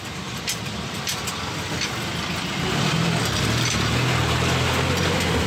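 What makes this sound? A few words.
vehicle engine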